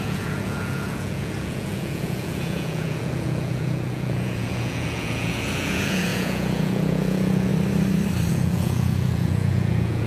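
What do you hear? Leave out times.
Steady low rumble of motor vehicle engines running, with traffic noise.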